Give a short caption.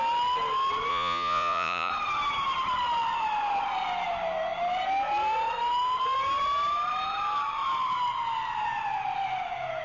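Sirens of a fire-brigade convoy passing on a road, several at once: slow rising-and-falling wails at different pitches overlap each other.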